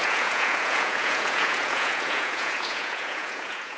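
A crowd of pupils applauding, a dense steady clapping that gradually fades away.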